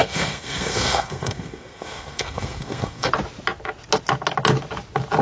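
Irregular light clicks and rattles of a socket ratchet being handled and set on the windshield bolts of a Ski-Doo snowmobile, with a short rustle of the plastic console and windshield about half a second in.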